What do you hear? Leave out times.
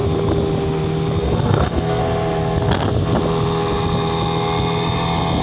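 Mariner 15 HP outboard motor running at a steady cruising speed, pushing the boat, with the wake rushing and wind on the microphone.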